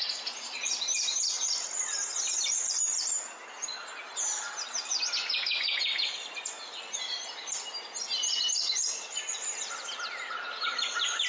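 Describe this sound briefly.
Birds chirping and trilling over and over in high, quick runs of notes, over a faint steady hiss.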